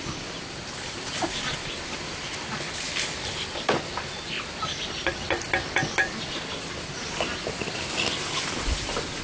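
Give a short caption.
Clinks and scrapes of masonry work, a metal trowel on bricks and cement mortar.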